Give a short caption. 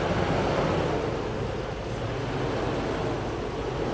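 Heavy-duty pickup truck's engine running at low speed as it drives slowly up a snowy track, with wind on the microphone.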